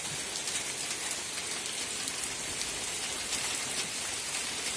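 Heavy rain falling steadily on wooden beehives with wet lids and on the ground around them: a constant hiss with many small drop ticks.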